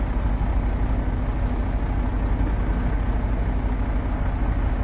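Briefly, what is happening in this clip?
Heavy diesel truck engine idling steadily with a low rumble.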